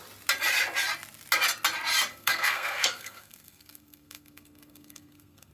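Metal spatula scraping charred onions across a steel flat-top griddle and into a skillet of mashed beans, with sizzling: about four loud scrapes in the first three seconds, then a quieter stretch.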